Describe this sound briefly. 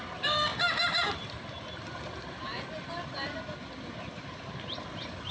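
A waterfowl calling.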